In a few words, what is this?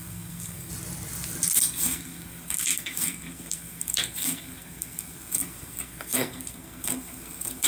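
slime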